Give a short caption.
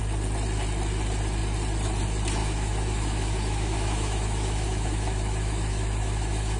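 Kubota MU4501 tractor's four-cylinder diesel engine running steadily while pulling and driving a round baler. Its loudness swells and eases.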